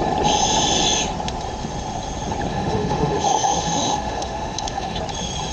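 Scuba diver's breathing heard underwater: the regulator hisses on each inhalation, three breaths roughly two and a half seconds apart, over a low burble of bubbles and water noise, with a few faint clicks in the second half.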